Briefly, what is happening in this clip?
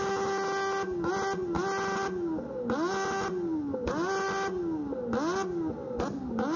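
A motorcycle engine revved hard and held at high revs.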